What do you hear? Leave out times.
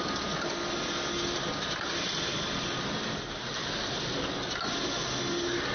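Computerized flat knitting machine running, with a steady mechanical hum and scattered sharp clicks from the carriage and needle beds.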